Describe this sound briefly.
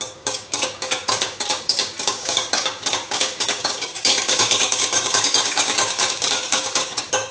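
Metal hand whisk beating eggs in a glass bowl: a fast run of clinks and taps of the wire against the glass, with a couple of brief pauses.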